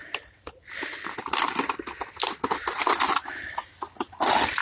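Packaging crinkling and tearing in irregular bursts as a gift is handled, with a sharp click near the end.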